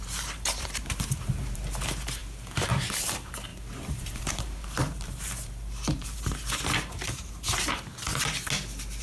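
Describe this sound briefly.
Paper sticker sheets being handled, with stickers peeled off their backing.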